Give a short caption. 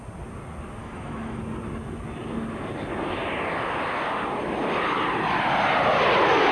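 Jet flypast of an English Electric Canberra and its two Rolls-Royce Avon turbojets.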